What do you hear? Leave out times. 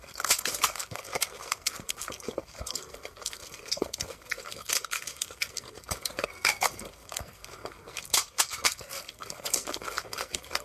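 Panipuri being eaten: crisp hollow puris cracked open with the fingers and crunched, many short sharp crackles one after another.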